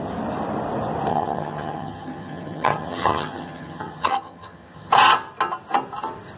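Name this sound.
wrench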